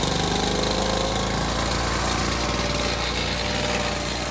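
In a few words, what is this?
lawnmower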